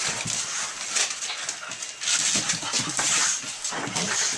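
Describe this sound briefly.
A pit bull and a puppy play-wrestling: an irregular run of scuffling and scrabbling on a wooden floor and dog bed, mixed with short whimpering and growly dog noises.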